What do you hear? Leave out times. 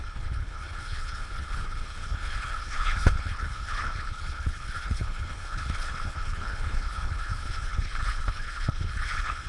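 Wind rushing over the microphone of a moving skier's camera, with the steady hiss of skis sliding on snow.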